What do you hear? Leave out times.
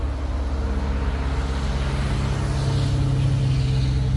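A tractor-trailer going by on the road, its diesel engine droning under load as it climbs a hill, with tyre noise.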